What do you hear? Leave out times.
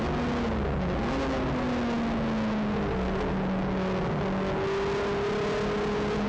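Honda race car's engine heard from inside its cabin under hard acceleration.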